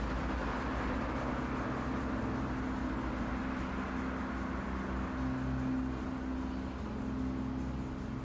berlin: maybachufer - the city, the country & me: party boat
party boat on landwehrkanal passing by
the city, the country & me: august 20, 2010
Berlin, Deutschland, 20 August